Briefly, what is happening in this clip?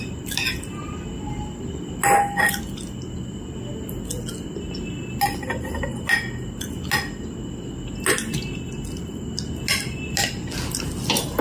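Close-miked eating by hand: fingers mixing rice on a metal plate and chewing, heard as scattered sharp clicks and smacks, about a dozen in all. A faint steady high whine runs underneath.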